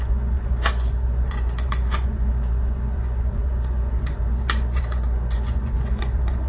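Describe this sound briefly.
Irregular light clicks and scratches of a thin metal pick working against 3D-printed plastic goggles, picking away support material. A steady low hum runs underneath.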